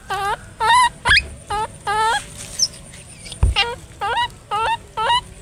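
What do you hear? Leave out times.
Baby monkey calling over and over.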